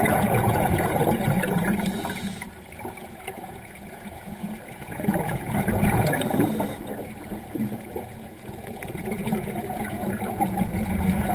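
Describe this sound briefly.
Scuba diver breathing through a regulator underwater.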